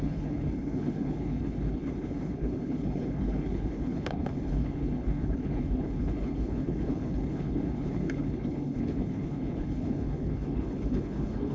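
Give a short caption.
Jet airliner heard from inside the cabin after landing.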